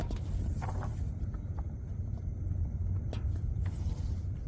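A gill net being pulled into a small boat: two sharp knocks, one about a second in and one near the end, with brief rustling over a steady low rumble.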